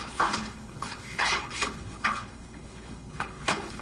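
Paper packing rustling and tearing, with light clinks of the white sheet-metal shelves of a flat-pack wall magazine rack being handled as they are unwrapped; about six sharp clicks scattered through.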